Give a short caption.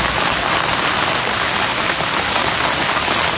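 Steady hiss of rain falling on floodwater.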